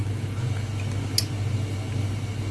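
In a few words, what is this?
spoon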